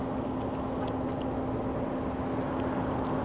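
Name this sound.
car interior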